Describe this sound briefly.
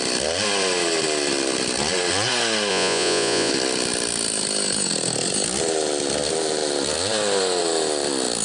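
Stihl MS 310 two-stroke chainsaw engine, run with its bar and chain off.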